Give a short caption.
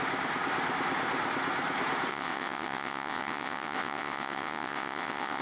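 Truck-mounted mobile rice mill running steadily under load, its engine and milling machine giving a dense, even mechanical noise.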